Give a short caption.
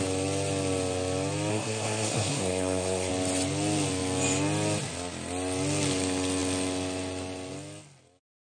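Two-stroke petrol string trimmer (brush cutter) idling.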